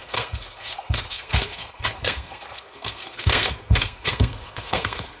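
A deck of cards being shuffled by hand: an irregular run of quick flicks and taps, thickest about two thirds of the way through.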